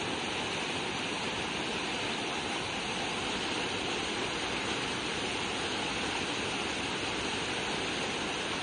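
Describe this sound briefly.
Fast-flowing, muddy river in spate, its water churning and rushing in a steady, unbroken sound.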